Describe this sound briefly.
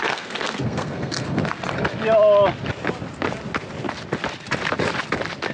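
Running footsteps on a rocky dirt trail: quick, uneven crunches and scuffs of shoes on stones and gravel at a steady running pace.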